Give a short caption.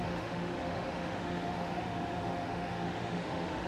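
Towboat diesel engines running in a steady drone as a barge tow moves slowly through the lock chamber, a low hum with several steady tones over a broad rumble.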